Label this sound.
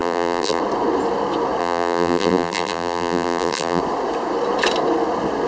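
camera shutter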